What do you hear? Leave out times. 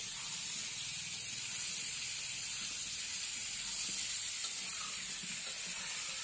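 Potato pieces sizzling in hot oil in a kadai.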